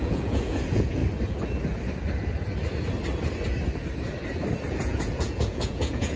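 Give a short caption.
Freight train of tank cars and lumber-loaded flatcars rolling past close by: a steady rumble of steel wheels on the rails.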